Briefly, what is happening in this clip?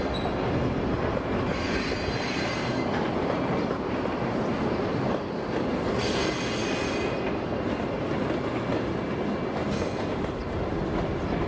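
China Railway passenger coaches rolling past over station trackwork: steady rumble of steel wheels on rail with clickety-clack over the joints.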